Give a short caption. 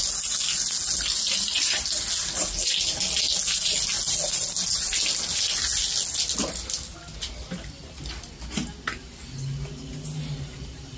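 Pet urine treatment being sprayed onto a rug.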